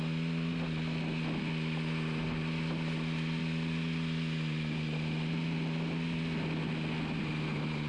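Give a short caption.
Yamaha MT-09's three-cylinder engine running at low speed off road.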